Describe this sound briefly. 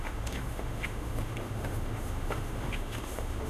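Close-up eating sounds: a person chewing spicy noodles and rice cakes.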